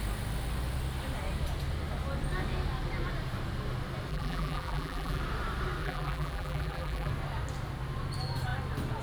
Walking in the alley, Traffic sound, Morning in the area of the market
Guanxi Township, Hsinchu County, Taiwan, July 2017